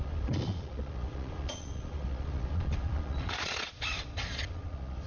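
Short bursts of a cordless DeWalt power tool spinning out bolts from the oil pump on the front of a 5.3 L LS engine block, starting about three seconds in, after a couple of tool knocks.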